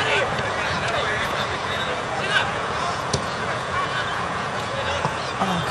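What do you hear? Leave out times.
Distant shouts and calls of footballers and spectators across the oval, short overlapping cries throughout.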